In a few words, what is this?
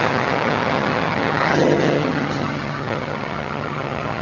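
truck engine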